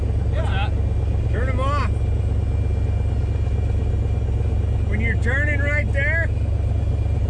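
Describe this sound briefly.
Jeep engines running with a steady low rumble.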